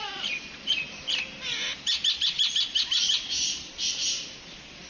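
Common myna calling: a few varied whistled notes, then about halfway through a fast, loud run of about nine sharp repeated notes, several a second, and a couple more notes after it.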